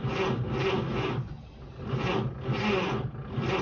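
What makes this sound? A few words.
car starter motor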